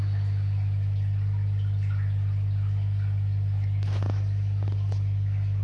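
A steady low hum, with a couple of faint clicks about three and a half and four and a half seconds in.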